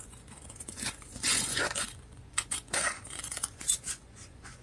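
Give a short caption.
Scissors snipping paper in short spells, with paper rustling as it is handled.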